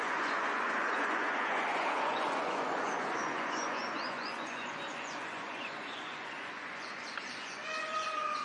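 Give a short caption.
Birds calling: many brief, high chirps scattered throughout.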